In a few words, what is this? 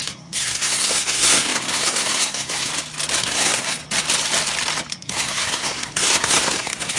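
aluminum foil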